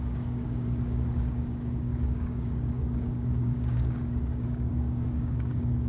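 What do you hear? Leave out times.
ATR 72-500's Pratt & Whitney Canada PW100-series turboprop engines and propellers heard from inside the cabin as power comes up for the take-off roll.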